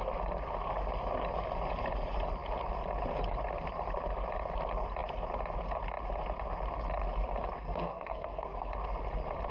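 Mountain bike riding up a rocky gravel dirt trail: a steady rumble of tyres and bike with scattered clicks and knocks from the stones.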